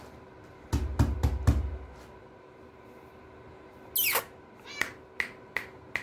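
A cluster of heavy dull thumps, then a house cat meowing: one falling cry followed by five short meows, about two or three a second.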